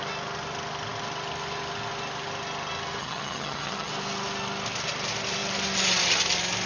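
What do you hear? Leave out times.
Masport petrol rotary lawn mower running steadily.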